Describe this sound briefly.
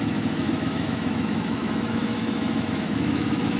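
Quad bike (ATV) engines running over rough ground at changing throttle, their pitch rising and falling as they accelerate and ease off.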